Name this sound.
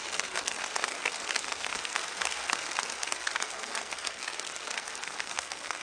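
applause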